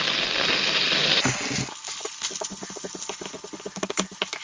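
Butter sizzling in a frying pan. About one and a half seconds in, it gives way to sliced onion frying, and a wooden spatula stirs it, with many quick scrapes and knocks against the pan over the sizzle.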